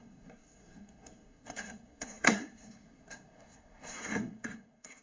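A black spatula stirring thick mince curry in a non-stick wok, scraping and knocking against the pan a few times. The sharpest knock comes about two and a half seconds in, and a longer scrape follows near the end.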